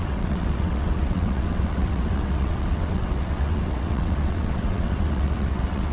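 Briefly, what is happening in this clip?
Steady low hum inside a car cabin.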